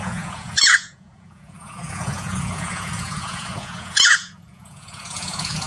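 Two short, sharp, high-pitched animal calls, one about a second in and another about four seconds in, over a faint hiss.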